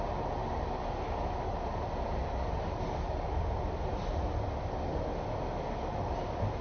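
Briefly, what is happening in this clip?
R62A subway car running through the tunnel, heard from inside the car: steady rumble and wheel-on-rail noise.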